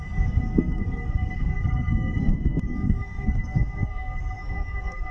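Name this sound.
train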